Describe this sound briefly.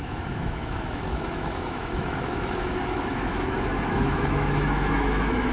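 Diesel engine of an Eicher-built state transport bus running as the bus moves past close by.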